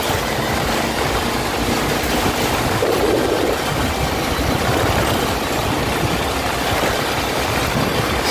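Wind buffeting the microphone while riding, over a low rumble of tyres rolling on interlocking concrete paving blocks.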